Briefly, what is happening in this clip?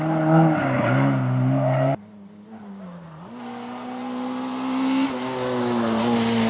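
Four-cylinder engines of small rally hatchbacks at high revs through tight bends: first a Citroën Saxo's engine falls in pitch as it brakes and shifts down.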